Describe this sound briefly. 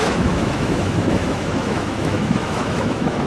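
Inclined coconut conveyor belt running with a steady noise, with a few sharp knocks of coconuts being tipped from a plastic basket into its hopper.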